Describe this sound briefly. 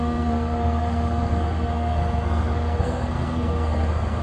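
Caterpillar 320D excavator's diesel engine running under load while digging and loading, a steady low drone.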